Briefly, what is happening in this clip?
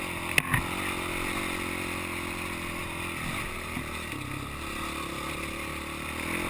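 Off-road dirt bike engine running under load on a steady uphill climb, its pitch rising and falling as the throttle changes. Several sharp knocks stand out as the bike jolts over the rough trail.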